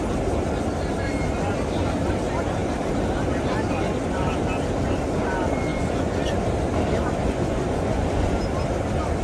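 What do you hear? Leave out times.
Vintage BMT Standard subway car running at speed through a tunnel, heard from inside the car. The steady, loud rumble of its wheels and running gear on the rails does not let up.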